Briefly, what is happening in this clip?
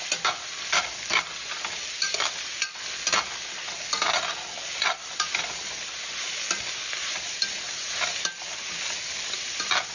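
Sliced carrots, yellow squash and zucchini sizzling as they are stir-fried in olive oil in a nonstick frying pan. A spatula scrapes and knocks against the pan many times at an irregular pace.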